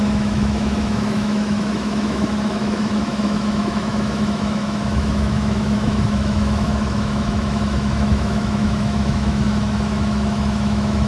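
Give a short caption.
Bangka's inboard engine running steadily while the double-outrigger boat cruises: a constant drone with a strong low hum, under an even hiss.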